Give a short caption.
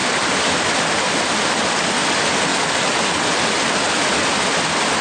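A woodland stream in flood, its muddy water rushing hard over rocks and small cascades in a steady, loud rush.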